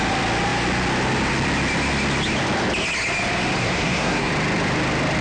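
Go-kart engine running hard, very loud from a camera mounted on the kart itself. Its pitch sags through a corner near the middle and climbs again as the kart accelerates onto the straight.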